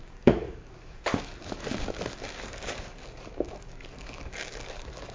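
Crinkling and rustling of packaging as products are pulled from a box, with two light knocks about half a second and a second and a quarter in.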